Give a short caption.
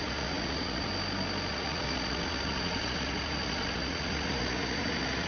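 Doosan DX55W wheeled excavator's diesel engine running steadily.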